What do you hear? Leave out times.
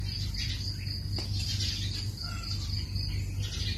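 Outdoor ambience of birds chirping and a steady high insect buzz over a low, constant hum.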